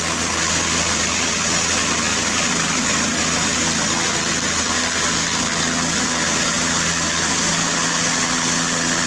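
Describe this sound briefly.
Bell 407 helicopter's turbine engine and rotor running loud and steady, with a low hum under a broad rushing whine.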